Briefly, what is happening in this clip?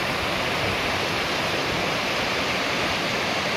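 Steady rush of a shallow mountain stream running fast over a rocky, boulder-strewn bed, with water spilling over a weir upstream.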